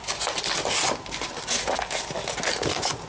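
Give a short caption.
Sheet of printer paper rustling and crinkling between the fingers as its layered folds are pinched and creased: a run of small, irregular crackles.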